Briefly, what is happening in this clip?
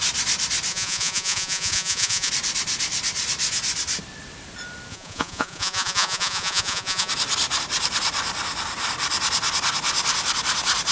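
Rust being sanded by hand off the blade of a vintage cleaver: fast back-and-forth rubbing strokes in long runs.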